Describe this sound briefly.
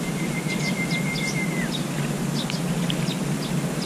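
Eurasian tree sparrows chirping, many short high chirps in quick succession over a steady low background hum.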